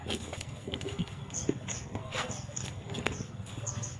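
A small bird chirping in quick runs of short, high, falling notes, with a single sharp click a little past three seconds in.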